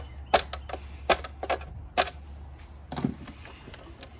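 Small plastic clicks and taps of wires and a terminal connector being handled and moved inside an electrical control box: a handful of sharp clicks over the first two seconds or so, then a duller knock about three seconds in.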